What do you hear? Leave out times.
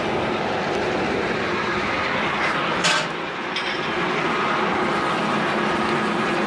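Horizontal milling machine running with a steady mechanical drone from its gearing and drive.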